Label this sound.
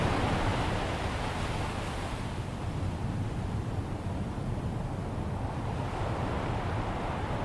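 ocean waves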